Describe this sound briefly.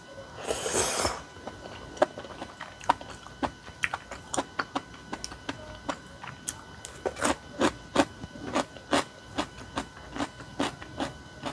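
Close-miked chewing of tteokbokki rice cakes and noodles, with many irregular wet mouth clicks and smacks.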